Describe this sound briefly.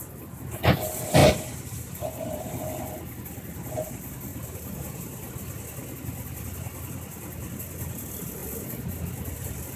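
Willys Jeep engine running steadily under a hissing, noisy phone recording.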